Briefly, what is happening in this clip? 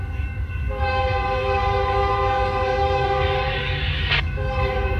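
Freight locomotive air horn sounding a chord in a series of long and short blasts as the train approaches grade crossings, over a steady low rumble.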